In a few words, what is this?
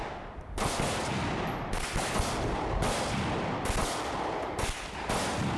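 pistol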